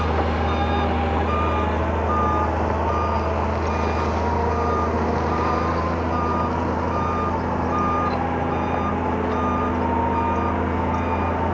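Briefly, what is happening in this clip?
Hyundai 170W-7 wheeled excavator's diesel engine running steadily while its travel alarm beeps at a regular pace.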